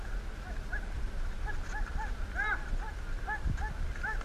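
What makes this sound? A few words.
crowd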